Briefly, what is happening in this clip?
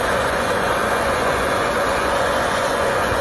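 Brazing torch flame hissing steadily as a copper refrigerant line is brazed onto a compressor stub.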